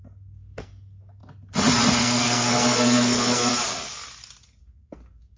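Cordless electric ratchet spinning for about two seconds, backing a door-panel bolt out, its whir then winding down. A light click of handling comes about half a second in, before the ratchet starts.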